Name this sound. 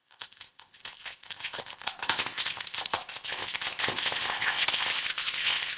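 plastic wrapper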